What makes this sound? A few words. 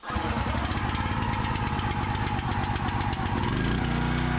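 gasoline engine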